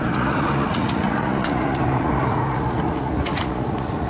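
A motor running steadily amid outdoor noise, its low hum fading about halfway through, with several sharp clicks.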